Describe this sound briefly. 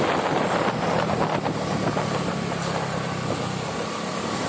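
Steady engine and road noise of a motor vehicle travelling along a town road.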